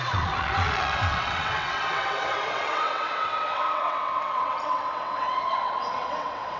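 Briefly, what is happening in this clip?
Live basketball game sound on a hardwood court: the ball bouncing, short squeaks and players' voices.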